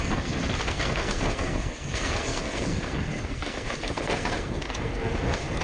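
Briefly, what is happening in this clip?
Mountain bike rolling fast down a dirt singletrack: wind rumbling on the microphone, with the tyres on dirt and the bike's chain and frame rattling over the bumps.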